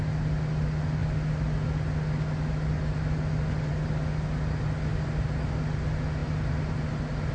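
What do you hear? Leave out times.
Steady flight-deck noise inside a Bombardier Challenger 350 business jet in flight: rushing air and engine noise with a constant low hum, unchanging throughout.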